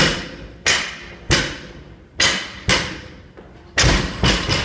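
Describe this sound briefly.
A barbell loaded with bumper plates striking a rubber gym floor again and again during deadlift reps.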